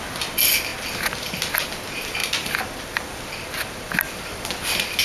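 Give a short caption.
Bichon Frisé puppies playing and scuffling on a hard floor: paws and claws clicking and pattering, with scattered sharp clicks.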